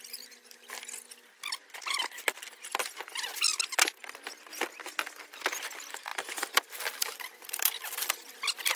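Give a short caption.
A string of short clicks and high squeaks as audio cables and connectors are handled and plugged into an amplifier rack and snake box.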